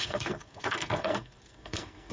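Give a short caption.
Paper and card stock being handled: irregular rustling, rubbing and small taps as a patterned paper strip is pressed onto a card base and the card is lifted and turned over.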